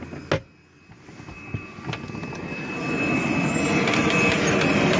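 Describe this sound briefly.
A few sharp knocks and clunks.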